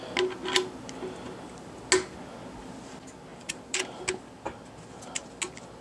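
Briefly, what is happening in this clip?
Irregular small clicks and ticks, some in quick pairs, of a metal Allen key being seated in hex socket screws and turned against their washers, the screws on a mounting plate tightened a little at a time in turn.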